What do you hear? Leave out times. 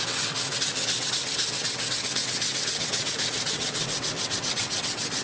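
Hand block sanding of body filler on a car's roof panel.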